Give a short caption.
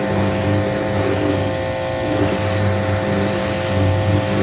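A 2000 PSI pressure washer cuts in suddenly and runs steadily, its motor and pump humming under the hiss of the high-pressure water jet spraying a wooden fence.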